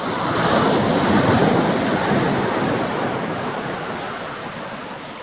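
Surf washing onto a beach: a wave swells in about half a second in and slowly recedes, with wind noise on the microphone.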